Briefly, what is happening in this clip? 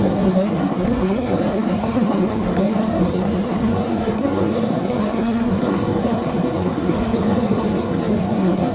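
Steady roar and hum of a glassworking furnace's burner and blowers.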